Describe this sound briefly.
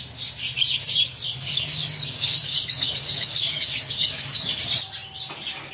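Small birds chirping and calling, with scattered clicks and handling noise.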